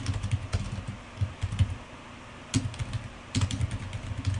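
Typing on a computer keyboard: a run of irregular key clicks, with a short pause about two seconds in before the typing resumes.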